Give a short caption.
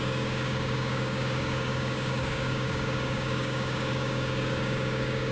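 Nissan Frontier's engine running steadily at a held fast idle of about 2500 rpm, its pitch unchanging, to purge trapped air from the cooling system, which the owner blames for the heater blowing no hot air.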